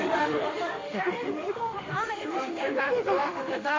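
Several people talking over one another at once: continuous overlapping chatter.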